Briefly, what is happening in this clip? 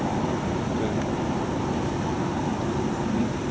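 Classic two-axle tram running on its rails, a steady low rumble and rattle.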